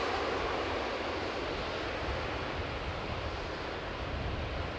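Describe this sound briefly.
Boeing 737-800's CFM56 turbofans during touchdown and rollout.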